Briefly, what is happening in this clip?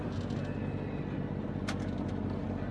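A sailing yacht's inboard engine running steadily, with sea water and wind noise and a few sharp knocks.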